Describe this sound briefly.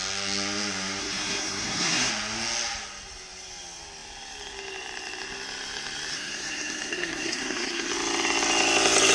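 Kawasaki KDX80 two-stroke dirt bike engine revving hard up and down repeatedly as the rider works the throttle and clutch to pop power wheelies.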